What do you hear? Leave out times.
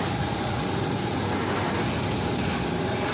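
A steady mechanical drone with a thin, constant whine running through it, from machinery at a building construction site.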